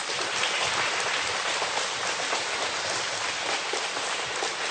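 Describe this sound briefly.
Large crowd of schoolchildren applauding.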